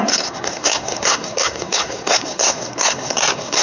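Hand pepper mill grinding black pepper: a steady run of short gritty crunches, about two to three twists a second.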